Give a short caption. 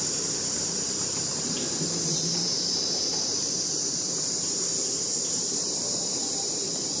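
Steady, high-pitched chorus of insects, a continuous shrill drone that never breaks.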